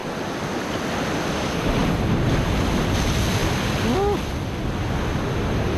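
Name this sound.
ocean waves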